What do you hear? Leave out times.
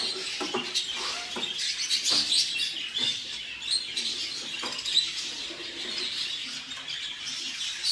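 Many budgerigars chattering and chirping continuously in a breeding room, with occasional sharp clicks and knocks.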